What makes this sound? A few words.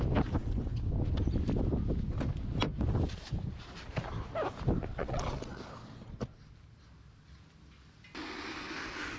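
wind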